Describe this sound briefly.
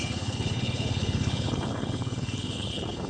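Motorbike engine running while riding through busy street traffic, with short, high-pitched horn beeps several times.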